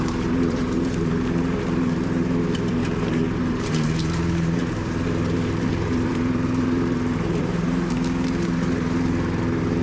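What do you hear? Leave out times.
Walk-behind petrol rotary lawn mower engine running steadily while it is pushed over grass.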